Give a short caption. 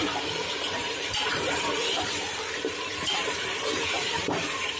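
Meat pieces frying in hot ghee in an aluminium pressure cooker, sizzling steadily while a steel spoon stirs them, with several sharp scrapes and clinks of the spoon against the pot.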